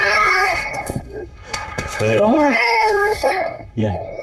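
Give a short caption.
A toddler's high-pitched vocal sounds.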